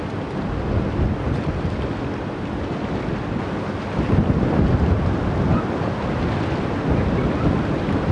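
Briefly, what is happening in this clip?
Wind buffeting the microphone over the rush of river water.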